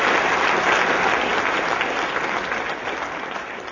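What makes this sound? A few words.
applause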